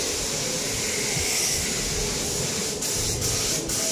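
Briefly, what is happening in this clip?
Paint spray gun hissing as it sprays primer.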